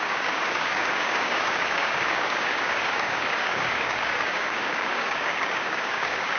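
Steady applause from a crowd: dense, continuous clapping.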